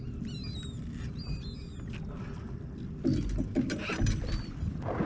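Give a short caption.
Steady low rumble of a boat on open water.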